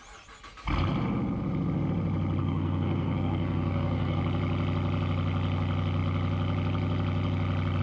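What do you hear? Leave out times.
2019 Dodge Charger R/T's Hemi V8 cold-starting after sitting four days: the starter cranks briefly.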